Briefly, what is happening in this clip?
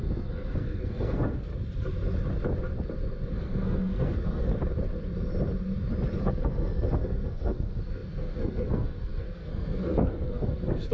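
Strong wind buffeting the microphone as a steady low rumble, with scattered irregular knocks.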